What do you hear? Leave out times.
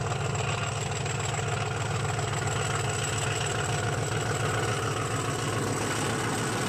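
English Electric Class 50 diesel locomotive's 16-cylinder engine running as it approaches and passes with a train of coaches.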